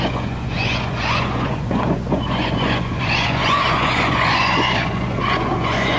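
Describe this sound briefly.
Traxxas 1/16 Slash VXL RC truck's brushless electric motor whining.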